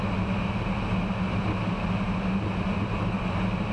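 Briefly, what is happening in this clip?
Aeroprakt Foxbat light aircraft in flight: its engine and propeller drone steadily, mixed with the rush of air past the microphone.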